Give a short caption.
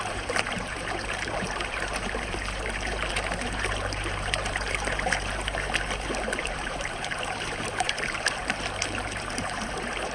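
Water running and trickling steadily, with many small splashes.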